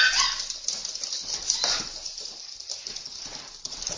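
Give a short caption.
Siberian husky and puppies playing, their paws scrabbling and skittering on a wooden floor.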